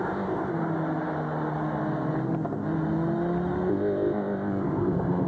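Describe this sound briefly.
Several demolition derby cars' engines running and revving together, their pitches rising and falling over a dense rumble as the cars push and spin.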